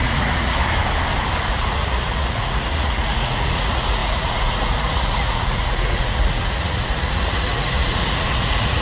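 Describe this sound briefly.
City buses and cars passing on a wet street, engines running with a steady rumble of traffic.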